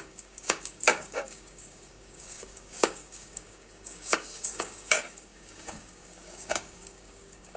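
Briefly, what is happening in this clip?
A white spatula cutting into a cheese-topped cauliflower bake and knocking and scraping against the glass baking dish.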